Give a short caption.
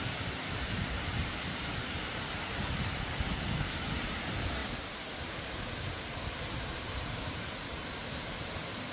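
A tall waterfall in flood, heavy muddy water pouring down and rushing on down the channel in a steady, loud rush of noise with an uneven low rumble underneath.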